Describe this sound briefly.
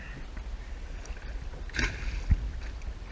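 A plastic sit-on-top kayak being tipped and flipped over in the water: water sloshing and splashing around the hull, with several hollow knocks of the plastic as it is handled.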